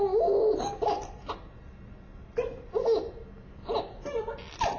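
Baby laughing in short bursts of giggles with pauses between; a sharp click near the end.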